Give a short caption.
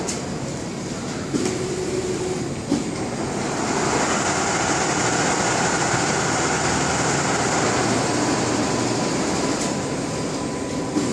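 Richpeace six-head automatic bridge-type sewing machine running, its heads stitching in a steady mechanical whir.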